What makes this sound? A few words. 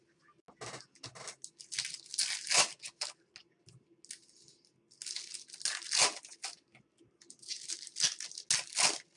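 card pack wrapper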